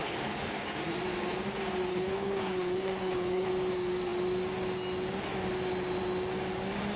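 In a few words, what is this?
blender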